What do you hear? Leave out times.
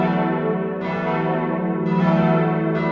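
Several church bells of the Martinskirche ringing together, their strikes overlapping in an irregular pattern, with a steady low hum from the long decay of the bells.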